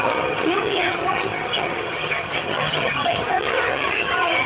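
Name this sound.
children's voices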